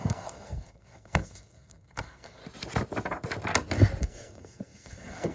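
A picture book being handled and opened: paper pages rustling and flipping in quick, irregular crinkles, with a few soft bumps of the book against the table.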